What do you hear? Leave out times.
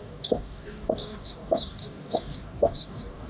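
Brahma mother hen clucking to her newly hatched chicks in runs of short, rapid clucks, while the chicks peep in short high chirps.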